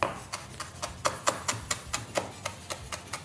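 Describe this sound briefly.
Chef's knife chopping small chilli peppers on a wooden cutting board.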